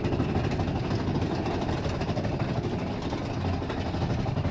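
Mine-train roller coaster running along its track: a steady, loud rumble of the train on the rails, mixed with wind buffeting the microphone.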